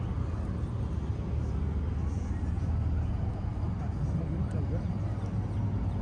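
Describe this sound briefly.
Outdoor city ambience: a steady low rumble of distant traffic, with indistinct voices of passers-by.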